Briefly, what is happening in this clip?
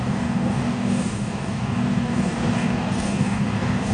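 Komatsu PC228US-11 excavator's diesel engine running steadily under working load while the arm and bucket move.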